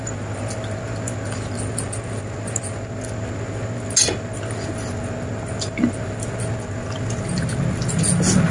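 Eating rice and chicken by hand from a stainless-steel plate: fingers mixing and squishing the food, with small clicks against the plate and one sharp click about halfway, then chewing near the end.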